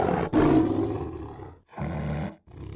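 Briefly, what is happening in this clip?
Big cats (lions and tigers) roaring and growling.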